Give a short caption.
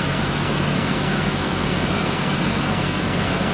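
A diesel engine running steadily and close by. Part way through.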